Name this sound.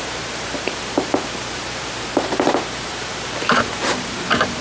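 tablet taps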